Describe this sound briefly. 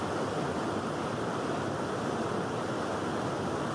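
Steady rush of river water pouring through a weir, a constant roar with no let-up.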